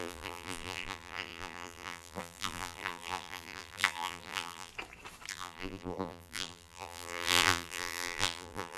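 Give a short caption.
Chewing and biting of crisp, freshly made napa cabbage kimchi with Spam and rice: a steady run of short crunches and chewing sounds.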